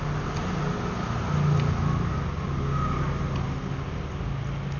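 A steady low rumble and hum, with a few faint crisp clicks from chewing corn on the cob.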